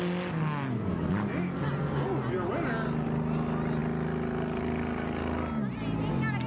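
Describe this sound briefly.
Several demolition derby cars racing on a dirt track, their engines revving up and dropping off in turn.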